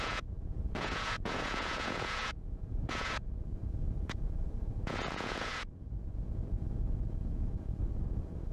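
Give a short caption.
1952 Bell 47G helicopter's piston engine and rotor running low and steady through a landing approach.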